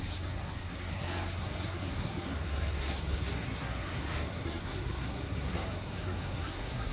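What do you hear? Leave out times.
Wild birds calling.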